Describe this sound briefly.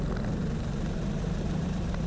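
Go-kart engine running hard at racing speed, heard from a camera mounted on the kart, mixed with wind buffeting on the microphone. The sound is steady.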